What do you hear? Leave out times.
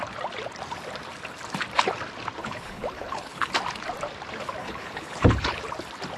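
Canoe being paddled through water.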